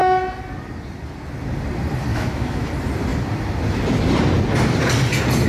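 A locomotive horn sounding one steady note that cuts off about half a second in, followed by the rumble of a freight train's open-top wagons rolling past. The rumble grows louder, and sharp wheel clicks over the rail joints come in during the last second or two.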